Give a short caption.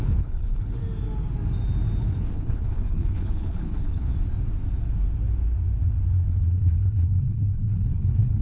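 Tram running along the track, heard from inside the driver's cab: a steady low rumble.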